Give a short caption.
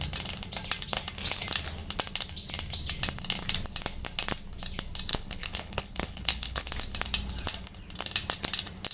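Mustard seeds heating in hot coconut oil.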